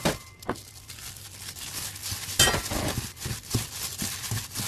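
Gloved hand tossing sliced old cucumber with seasoning in a stainless steel bowl: irregular crinkling of the thin plastic glove and the slices shifting against the steel, with one louder sharp sound about two and a half seconds in.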